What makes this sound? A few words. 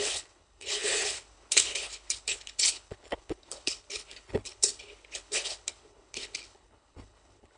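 vegetable peeler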